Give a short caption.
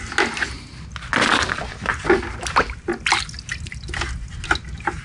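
Hands and slip-joint pliers working in a bucket of water, splashing and sloshing with scattered clicks and knocks, as the softened investment plaster is broken away from a quenched silver casting.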